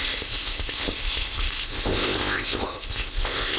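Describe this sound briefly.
Close-miked wet chewing and lip smacking while eating pork knuckle, with the meat and skin torn apart by gloved hands: an irregular run of short smacks and clicks.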